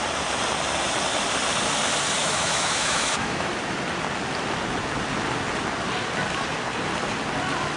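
Steady rushing hiss of heavy rain and running floodwater in a flooded street, becoming less hissy about three and a half seconds in.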